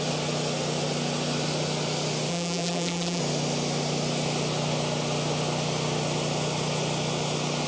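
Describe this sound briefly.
Wood-Mizer LT40 Wide portable bandsaw mill running. Its engine runs steadily.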